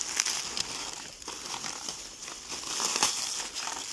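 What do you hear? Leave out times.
Dry corn husks crackling and tearing as an ear of mature white field corn is husked by hand.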